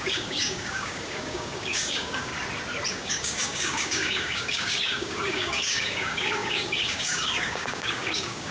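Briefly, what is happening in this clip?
Budgerigars chattering: a continuous run of faint short chirps and warbles.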